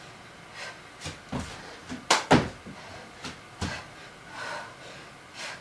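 Irregular thuds of a person's hands and feet landing on an exercise mat over a wooden floor during burpees, the loudest about two and a half seconds in.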